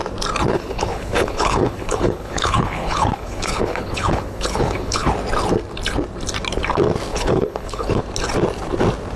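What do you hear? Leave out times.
Close-miked eating: many crisp crunching bites and chewing, coming in quick clusters.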